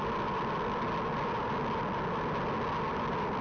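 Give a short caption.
Steady wind and road-tyre noise of a road bike at speed, picked up by a camera mounted on the bike, with a steady hum running through it.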